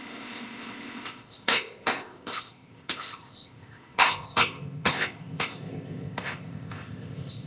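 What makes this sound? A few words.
ladle and wok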